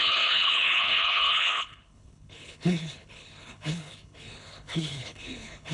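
A high, wavering scream that cuts off about one and a half seconds in, then a young man's heavy panting breaths, about one a second, as after a fright.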